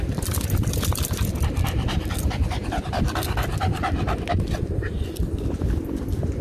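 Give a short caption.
A Scottish terrier panting rapidly and steadily with its tongue out, out of breath from walking.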